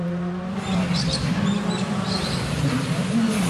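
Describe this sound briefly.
Skoda Fabia R5 rally car's 1.6-litre turbocharged four-cylinder engine at high revs on a gravel stage, with gravel hiss from the tyres.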